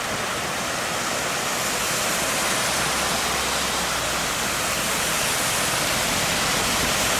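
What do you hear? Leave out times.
Steady rushing of flash-flood water.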